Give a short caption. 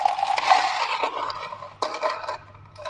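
Ice cubes scooped from a metal ice pot and dropped into a glass, clattering and clinking in a run of short bursts.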